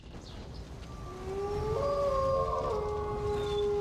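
A wolf howl: one long call that starts about half a second in, rises in pitch, then is held steadily, over a low rumble.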